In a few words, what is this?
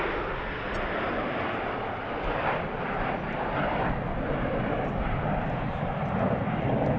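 jet aircraft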